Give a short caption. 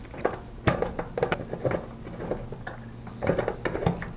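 Small screwdriver driving screws into a SATA hard drive through the side of its USB enclosure: scattered light clicks and small metal taps, some in quick pairs.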